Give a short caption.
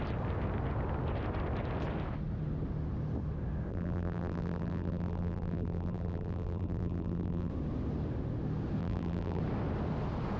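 A crew boat's engines running steadily at cruising speed, a low even drone, with wind buffeting the microphone and water rushing past the hull.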